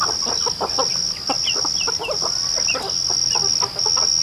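A flock of chickens clucking as they forage, with many short soft clucks overlapping and a few small rising chirps among them. A steady high insect drone sounds behind them, breaking off briefly every half second or so.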